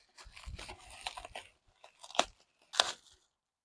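Plastic bubble wrap crinkling and crackling as it is pulled open and peeled off by hand, with three sharper crackles among the rustle.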